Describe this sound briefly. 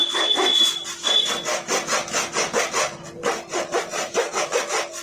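A blade sawing rapidly back and forth through the thick cardboard casing of a sky shot firework.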